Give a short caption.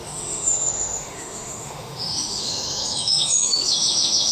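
Birds chirping and calling, with several fast rattling trills, over a steady outdoor background hiss.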